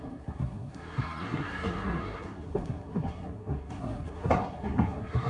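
Cattle mooing, one long call about a second in and another near the end, with knocks and thuds as the animals move about the pen.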